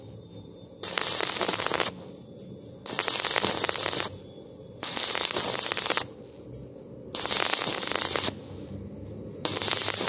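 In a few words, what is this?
welding arc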